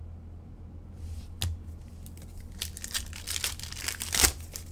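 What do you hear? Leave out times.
Trading card pack wrapper being torn open by hand.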